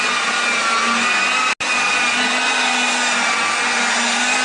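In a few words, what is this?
car polisher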